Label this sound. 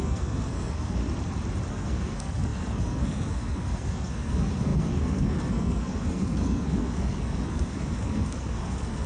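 thunder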